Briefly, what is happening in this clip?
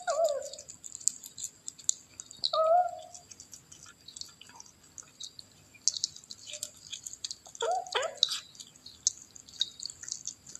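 A kitten eating chicken liver, the two small bells on its collar jingling as it chews and tugs at the food.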